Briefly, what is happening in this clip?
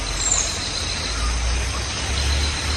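Forest ambience: a steady low rumble, with faint, short, high-pitched bird chirps a few times.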